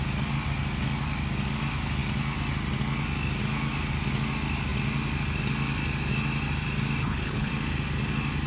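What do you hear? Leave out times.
Zero-turn riding mower's engine running steadily.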